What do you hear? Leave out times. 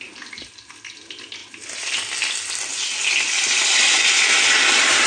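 Belyashi (fried meat pies) sizzling in a frying pan.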